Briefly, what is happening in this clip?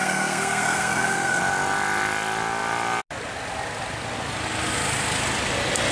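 Large diesel intercity buses running past on a hill road, with motorcycle and car traffic, at a steady loudness interrupted by two brief drops.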